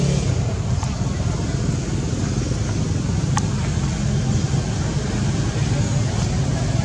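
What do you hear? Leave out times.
People talking in the background over a steady low rumble.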